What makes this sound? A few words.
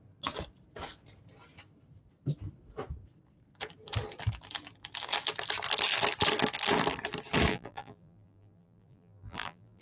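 foil wrapper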